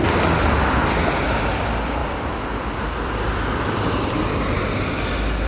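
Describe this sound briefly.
Street traffic noise: a steady low rumble of engines and tyres.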